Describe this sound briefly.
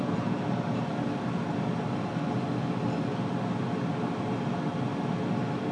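Steady electric motor hum from the lathe workshop, even and unchanging.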